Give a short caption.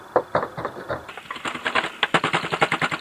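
Kitchen knife chopping large red chilies on a wooden cutting board. The blade knocks repeatedly on the wood in uneven strokes.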